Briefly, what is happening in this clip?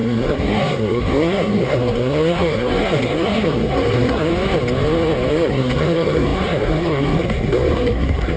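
Off-road race car's engine heard from on board at race pace, loud and continuous, its pitch rising and falling over and over as the throttle works across rough ground.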